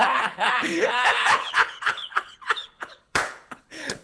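A man laughing hard: loud, high-pitched whooping laughs for about the first second and a half, breaking into short gasping bursts. A brief sharp noise comes about three and a half seconds in.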